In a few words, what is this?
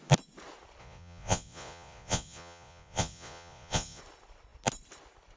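pistol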